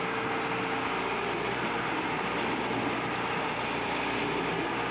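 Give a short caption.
An engine running steadily at a constant speed, with a slight drift in pitch.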